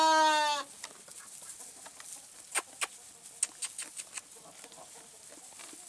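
A Cameroon sheep gives one loud, clear bleat about a second long, dropping slightly in pitch at the end. A few sharp clicks and rustles follow a couple of seconds later.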